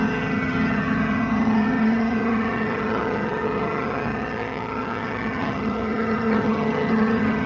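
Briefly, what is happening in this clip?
Steady mechanical hum of a horizontal wheat husk baler running, with several held tones.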